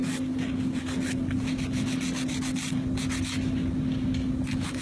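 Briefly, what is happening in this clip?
Nail buffer block rubbed rapidly back and forth over long artificial nails, a run of short scratchy strokes. A steady low hum runs underneath.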